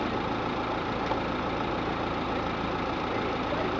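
An engine idling steadily, a constant low hum with no changes.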